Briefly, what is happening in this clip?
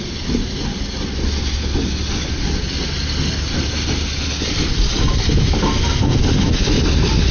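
Steam locomotive hissing steadily.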